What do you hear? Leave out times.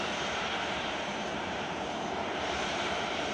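Ryanair Boeing 737-800's CFM56 turbofan engines running at taxi power as the jet rolls slowly along the runway.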